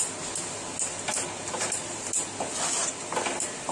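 Wooden spatula stirring a thick spice paste in a nonstick kadai: scattered sharp clicks and taps, about two or three a second, unevenly spaced.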